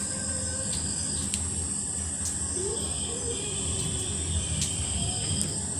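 Basmati rice boiling in a pot of water: a faint bubbling with a few small pops, under a steady high-pitched whine.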